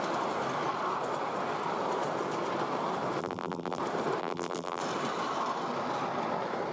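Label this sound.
miniature train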